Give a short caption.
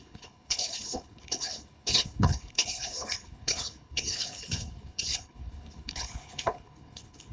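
Metal spatula scraping and stirring chopped onions and chillies in oil in a metal kadai.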